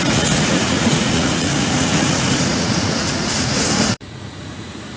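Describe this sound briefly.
Freight train of hopper wagons rolling past: a loud, steady rumble of wheels on rail with an occasional clack.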